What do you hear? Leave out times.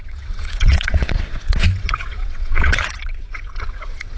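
Water heard underwater by a diver's camera.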